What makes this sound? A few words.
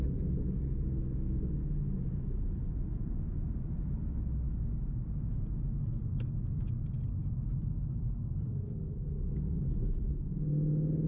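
car engine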